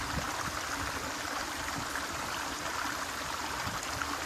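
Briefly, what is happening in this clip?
Shallow stream running steadily over flat rock, a constant water rush.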